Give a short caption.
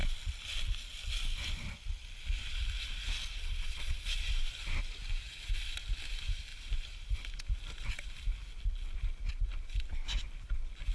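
Gusty wind buffeting the microphone, with scattered knocks and rattles, as from riding over rough ground.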